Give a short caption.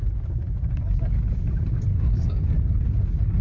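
Steady low rumble of a moving car's engine and tyres heard inside the cabin.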